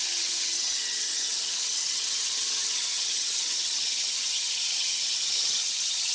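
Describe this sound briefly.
Hydraulic concrete wall saw.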